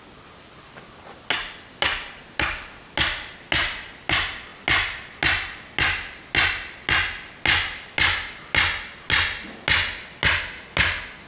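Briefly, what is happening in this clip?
The back of an axe head driving a wooden stake into the ground.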